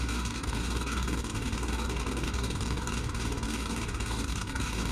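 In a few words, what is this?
car engine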